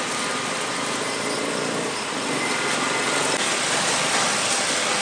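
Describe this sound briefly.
Steady road traffic passing close by: cars and motorcycles driving past.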